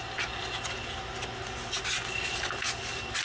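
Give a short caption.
Pages of a paper owner's manual booklet being flipped through: a run of quick, irregular paper rustles and flicks over a faint steady low hum.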